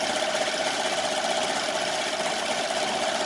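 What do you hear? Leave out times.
Multi-needle embroidery machine stitching at speed: a steady mechanical running with a constant whine, unchanging throughout.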